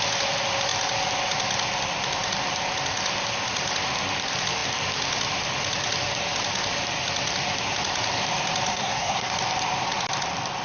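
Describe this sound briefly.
HO-scale model freight cars rolling along the track: a steady rush of small metal wheels with rapid, dense clicking over the rail joints.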